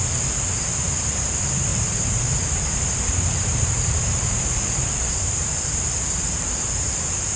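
Steady high-pitched chorus of insects, unbroken, over a low rumble.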